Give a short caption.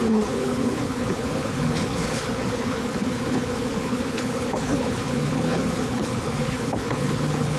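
Honey bees buzzing steadily around an open hive during a package installation.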